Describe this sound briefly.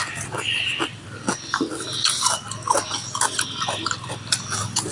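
A person chewing close to the microphone: braised pork intestine wrapped in lettuce and herbs, with wet smacking and crisp crunches.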